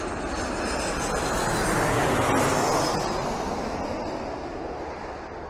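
Boeing 737 jet airliner flying low overhead: engine noise swells to a peak about halfway through and then fades, with a high whine that falls in pitch as the plane passes.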